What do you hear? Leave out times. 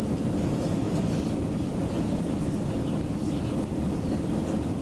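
Steady, low-pitched cabin noise of an Airbus A319 climbing out after takeoff: the jet engines at climb power and air rushing past the fuselage, heard from a window seat over the wing.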